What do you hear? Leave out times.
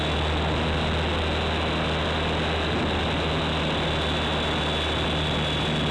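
V912 mini electric RC helicopter's rotor and motor running in flight, heard from a camera mounted on its skids.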